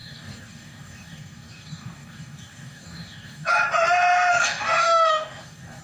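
A rooster crows once, about three and a half seconds in, in one call of under two seconds that breaks briefly near its end. Faint small-bird chirps sound in the background.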